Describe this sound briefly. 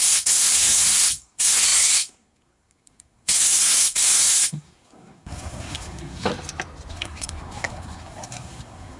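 Compressed air from a workshop compressor blown through an old high-pressure diesel fuel line to clean it out.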